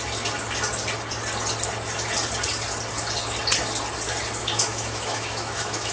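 Scattered light clicks and taps of hands working a roti dough ball in a steel bowl of dry flour and setting it on the rolling board, over a steady low hum.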